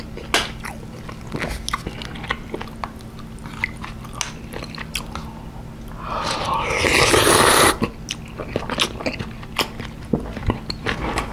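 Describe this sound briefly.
Close-miked eating of beef and pork soup with rice.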